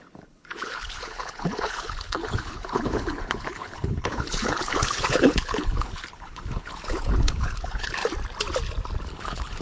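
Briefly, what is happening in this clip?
Water splashing and sloshing as a hooked trout thrashes at the surface beside the boat and is landed, with knocks and rustles of the rod, net and fish being handled.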